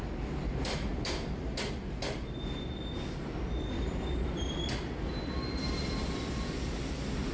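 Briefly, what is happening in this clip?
Subway train pulling in and slowing to a stop, wheels clacking over rail joints in quick groups over a steady rumble.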